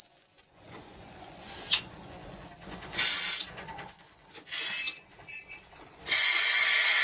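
Steel wheels of a slow-moving trolley squealing on the rails in high, steady whistling tones that come and go, with loud bursts of hiss, the longest near the end.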